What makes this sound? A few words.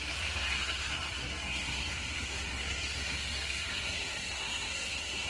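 mud motor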